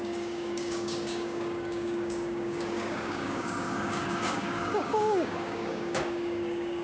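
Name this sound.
dust extractor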